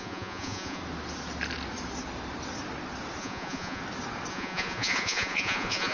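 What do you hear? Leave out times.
Aerosol spray-paint can hissing in a string of short sprays as paint goes onto a wall.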